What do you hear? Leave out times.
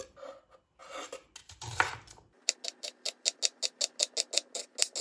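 Kitchen handling sounds: scattered knocks and clinks of utensils and dishes.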